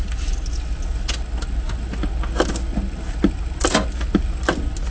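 Irregular metallic clicks and taps of a small socket tool working a very tight bolt on an inverter mounting, over a steady low rumble.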